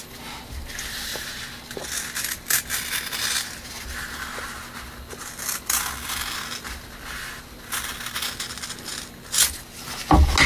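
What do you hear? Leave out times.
Scissors cutting through thin fabric folded four layers thick, in a run of short separate snips with rustling of the cloth between them.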